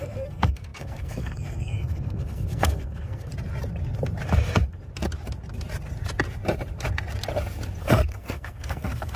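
A cabin air filter being worked out of its plastic housing behind the footwell panel of a Tesla Model 3: irregular clicks, knocks and scraping of plastic and filter frame over a low rumble.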